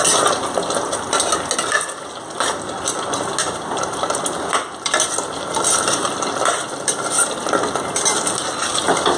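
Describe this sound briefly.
Mutton stirred into masala frying in oil in a pressure cooker: a perforated steel spoon scrapes and clinks against the pot over a steady sizzle.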